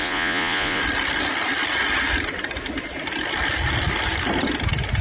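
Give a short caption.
Freshly oiled chain of an upside-down single-speed bicycle running over its sprockets as the rear wheel spins and the crank is turned by hand, a steady mechanical running sound.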